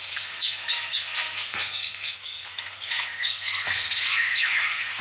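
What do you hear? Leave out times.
Jungle bird calls: many quick chirps and whistles overlapping.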